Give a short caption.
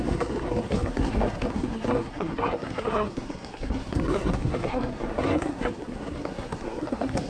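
Mountain bike ridden down a rough trail: a constant rush of tyre and wind noise with frequent rattling knocks from the bike as it goes over bumps.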